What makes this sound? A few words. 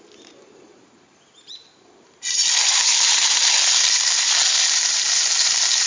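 frying steak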